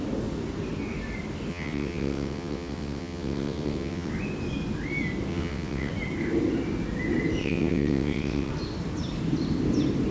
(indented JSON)
{
  "title": "wermelskirchen, berliner straße: stadtfriedhof - the city, the country & me: cemetery",
  "date": "2011-05-07 11:29:00",
  "description": "singing birds, old man with trolley\nthe city, the country & me: may 7, 2011",
  "latitude": "51.14",
  "longitude": "7.22",
  "altitude": "305",
  "timezone": "Europe/Berlin"
}